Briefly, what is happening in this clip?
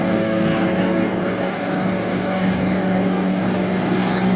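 2002 Penn Yan Swift motorboat's engine running.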